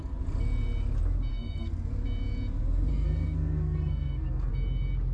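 Forklift's reversing alarm beeping, short high beeps a little more than once a second, over the forklift's engine running, which speeds up about three seconds in.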